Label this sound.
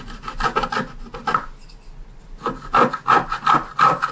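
scratch stylus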